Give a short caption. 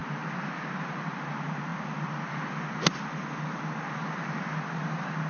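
A 7-iron striking a golf ball off the tee.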